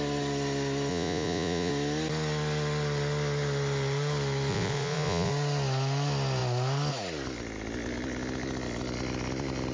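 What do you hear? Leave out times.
Parkside PBKS 53 A2 chainsaw's 53 cc two-stroke engine revved up and down a few times.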